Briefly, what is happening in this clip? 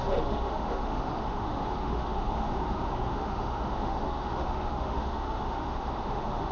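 Car driving slowly along a gravel lane, heard from inside the cabin: a steady rumble of engine and tyres on loose gravel.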